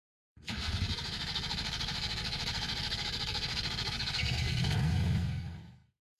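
An engine running loud, starting abruptly about half a second in, swelling briefly near the end and fading out.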